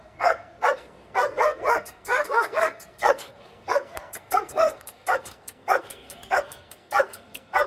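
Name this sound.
dog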